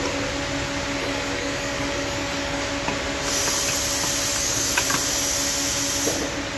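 A steady hum over a background of noise, with a high hiss that starts about three and a half seconds in and stops about three seconds later, and a few faint clicks.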